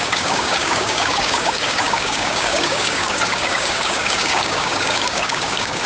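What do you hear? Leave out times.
A mountain stream flowing and trickling steadily.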